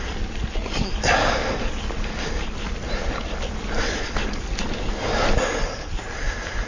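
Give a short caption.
Mountain bike ridden over a dirt forest trail.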